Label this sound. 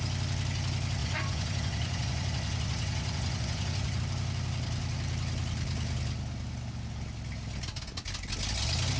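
truck engine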